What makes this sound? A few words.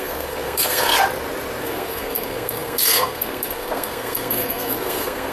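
spatula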